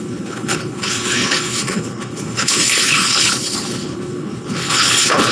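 Pages of a large paperback picture book being turned and smoothed flat by hand: soft paper rustling and sliding in several short bursts, with a small click about half a second in.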